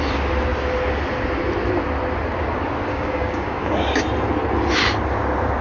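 Outdoor garden ambience: a steady low rumble, with a single short, harsh bird call about four and a half seconds in.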